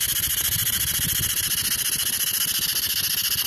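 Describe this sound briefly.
Stuart 10V model steam engine running fast on compressed air, its exhaust making a steady rapid hiss.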